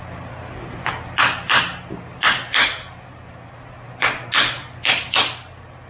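About nine sharp knocks in two runs, mostly in quick pairs: a sashimi knife's wooden handle being struck to drive the heated tang home, seating the blade and setting it straight.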